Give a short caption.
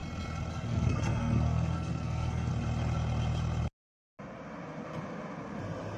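Vehicle engine running with a steady low drone.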